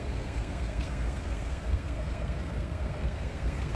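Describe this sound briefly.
Scania R520 tractor unit's V8 diesel engine idling steadily, with its energy mostly low in pitch and a few faint clicks over it.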